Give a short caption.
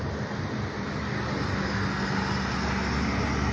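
Road traffic noise.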